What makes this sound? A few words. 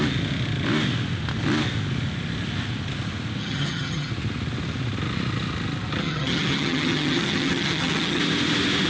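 motorcycle engines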